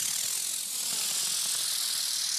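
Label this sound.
firework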